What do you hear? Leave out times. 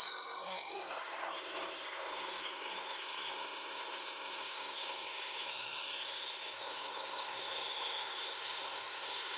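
Home-built 66 mm model jet turbine starting from rest: after a click, a whine starts low and rises steadily.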